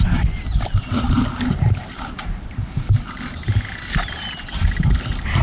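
Gusty wind buffeting the microphone in irregular low rumbles, with one sharp knock about three seconds in.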